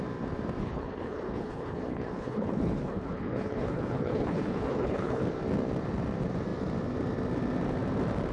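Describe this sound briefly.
Motorcycle engine running at freeway cruising speed, a steady engine tone over a dense rush of wind and road noise, growing gradually louder through the stretch.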